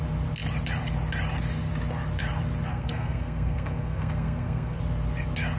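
A man whispering softly under his breath, a few faint hissy sounds, over a steady low hum.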